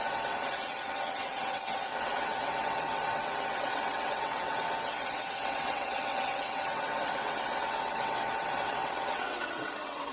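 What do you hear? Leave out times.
Ryobi 4 x 36 inch belt sander with a 120-grit belt running loud and steady.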